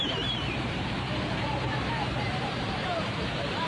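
Muddy floodwater rushing in a steady, loud torrent across a road. A high-pitched wavering cry at the start and faint voices sit over it.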